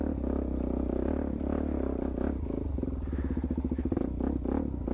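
Suzuki DR-Z400S single-cylinder four-stroke engine with a slip-on exhaust, running at low revs as the dirt bike rides over rocks. Its individual firing pulses come through plainly from about halfway in. A few sharp knocks from the bike striking rocks are heard along the way.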